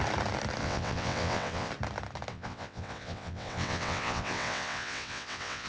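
A string of firecrackers going off in a dense, rapid, continuous crackle of bangs. It eases slightly about a third of the way in, then builds again.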